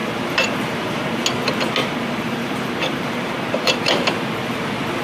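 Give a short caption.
Sharp metallic clicks and clinks, about a dozen at irregular spacing, from a steel combination wrench being worked and refit on a lug nut and a pry bar knocking against the wheel studs. The lug nut is being turned down to pull a replacement wheel stud's splines into the hub.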